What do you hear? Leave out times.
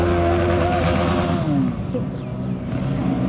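Motorcycle engine revving.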